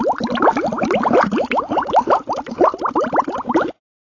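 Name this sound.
bubbles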